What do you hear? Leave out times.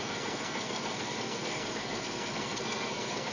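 2018 Ford Mustang GT's 5.0-litre Coyote V8 idling steadily while warming up after a cold start, heard from beneath the car. The engine's known tick is faint at idle, only a little of it coming through.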